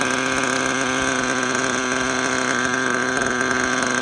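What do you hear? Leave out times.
Nitro engine of an HPI Racing Monster ATV (RC quad built on the Savage 25) idling steadily.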